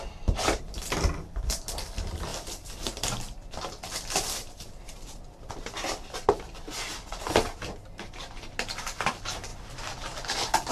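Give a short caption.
Handling noise from opening a trading card hobby box and its foil packs: a box cutter slitting the wrap, cardboard scraping and tapping, and packs rustling.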